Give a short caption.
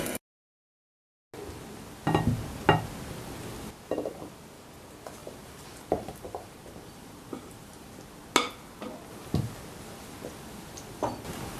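Electric hand mixer with twin wire beaters running steadily in a glass bowl, beating eggs and sugar into a batter.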